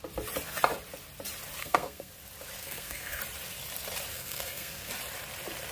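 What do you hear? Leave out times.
Food sizzling in a frying pan as it is stirred, with the utensil clicking and scraping against the pan.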